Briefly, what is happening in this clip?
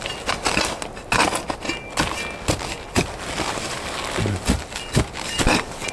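Small folding shovel scraping and digging through dry pine-needle litter into sandy clay soil: a run of irregular scrapes and crunches.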